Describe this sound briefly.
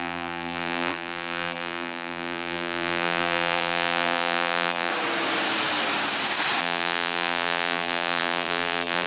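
Nissan Patrol Y60's diesel engine revving hard in two long surges, the pitch climbing and sagging, while the rear-wheel-drive-only truck churns through deep mud.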